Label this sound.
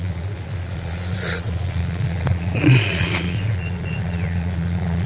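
cricket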